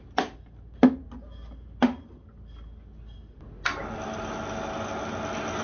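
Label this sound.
drill press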